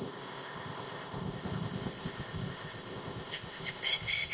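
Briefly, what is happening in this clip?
Steady, high-pitched drone of an insect chorus.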